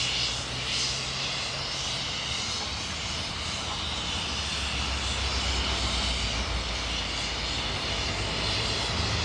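Two steam locomotives, 5910 and Bronzewing, hauling a train across a road overbridge, making a steady roar of exhaust and running gear, mixed with passing road traffic.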